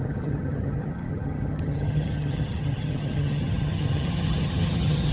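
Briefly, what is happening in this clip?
Steady road and engine noise inside a car's cabin cruising at highway speed.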